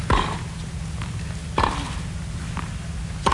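Tennis rally: the ball hit back and forth with rackets, three sharp hits about a second and a half apart, with fainter knocks between them.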